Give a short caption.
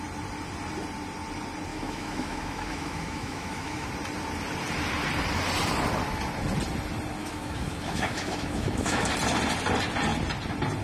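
Komatsu PC290LC hydraulic excavator running with a steady droning engine hum, broken by loud bursts of scraping and clattering as the bucket works through earth and broken concrete.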